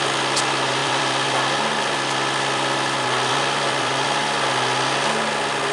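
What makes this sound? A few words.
engine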